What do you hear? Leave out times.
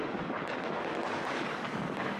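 Fireworks going off, a dense, continuous crackling and popping of many small bursts.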